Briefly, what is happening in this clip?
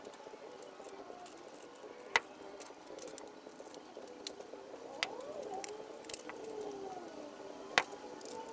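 Small steel screws and nut plates clicking and clinking against a thin aluminium panel and the bench as they are set in place by hand.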